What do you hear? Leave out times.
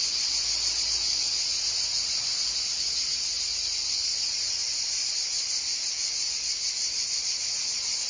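Cicadas droning in a steady chorus, one continuous high-pitched buzz.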